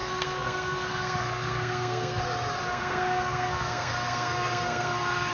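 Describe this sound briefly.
Steady mechanical hum with a held pitched whine, unchanging throughout.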